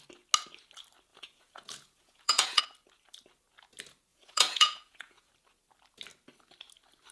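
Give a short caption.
Metal cutlery clinking and scraping against a terracotta bowl of stew, many sharp clicks spread through, with wet chewing between them.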